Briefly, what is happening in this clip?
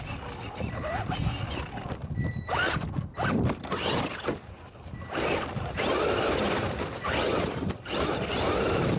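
Onboard sound of a Traxxas Slash 2WD RC truck driving fast.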